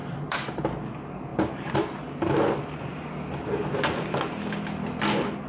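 T5 LED tube fixtures being handled and joined on a tabletop: a string of sharp clicks and knocks as the end connector and linking cable are fitted and the tubes are laid down, with a brief rustle in between. The loudest click comes near the end.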